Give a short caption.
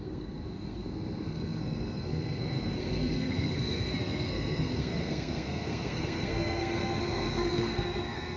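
Meridian Stadler FLIRT 3 (class 1427) electric multiple unit running past along the platform, with a rolling rumble and high steady whining tones.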